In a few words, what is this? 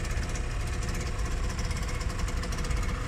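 motorcycle engine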